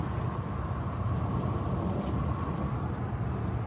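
Steady low rumble of engine and tyre noise inside a car's cabin while driving at highway speed.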